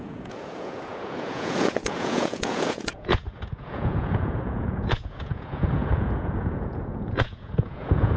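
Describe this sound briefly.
Shotgun blasts.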